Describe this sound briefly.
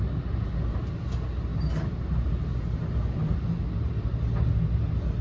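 Steady low rumble inside an NJ Transit Multilevel commuter rail coach running at speed, with a few faint ticks.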